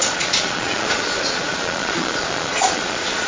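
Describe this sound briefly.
A few light clinks and clicks of metal bar tools, jigger against shaker tin, as a shot of cream is measured into a cocktail shaker.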